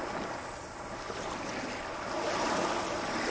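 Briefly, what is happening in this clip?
Sea surf: waves breaking and washing up the shore.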